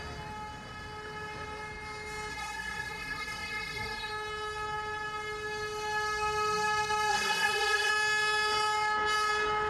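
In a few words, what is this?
vehicle horn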